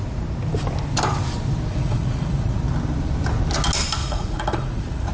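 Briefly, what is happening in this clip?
A steel snap ring and snap ring pliers clicking as the ring is worked onto the trailer jack's mounting ring.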